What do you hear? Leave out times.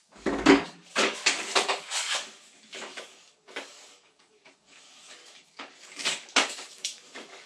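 Handling noises of a fridge's mains cable being freed from where it is wrapped at the back of the appliance: irregular rustles, scrapes and knocks.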